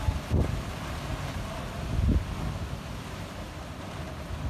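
Heavy rain falling in a windstorm, a steady hiss, with gusts of wind buffeting the microphone about half a second in and again around two and a half seconds.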